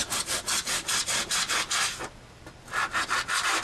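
Fillet knife sawing back and forth through vinyl-backed foam in quick strokes, about seven a second. The cutting stops a little past two seconds in and starts again for about a second near the end.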